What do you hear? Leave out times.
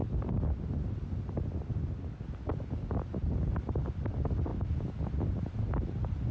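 Strong gusting wind buffeting the microphone.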